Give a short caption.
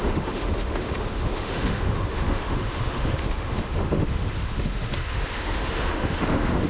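Wind buffeting the microphone of a camera on a mountain bike riding a rough trail, with constant rattling and small knocks as the bike runs over the ground.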